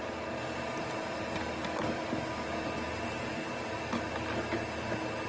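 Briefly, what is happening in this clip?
Steady background hiss and hum, with a few sharp clicks of a soldering iron tip and a screwdriver against the metal wire mesh as it is melted into the plastic bumper.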